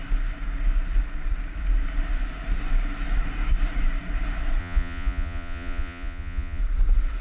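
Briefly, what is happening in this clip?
Wind buffeting an action camera's microphone during a fast ski descent, a heavy gusting rumble, with skis hissing and scraping over packed snow.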